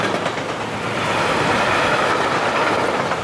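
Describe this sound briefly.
A train passing on the track.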